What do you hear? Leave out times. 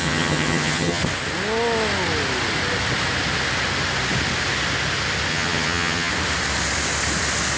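Car driving through floodwater on the road: a steady rush of water spray and tyre noise.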